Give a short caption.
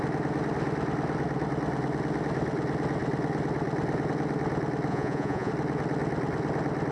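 Motorcycle engine idling steadily at a standstill.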